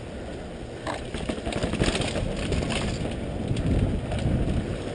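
Mountain bike rolling fast down a dirt trail: a steady rumble of tyres on dirt with the bike rattling over bumps and a few sharp knocks, louder from about two seconds in.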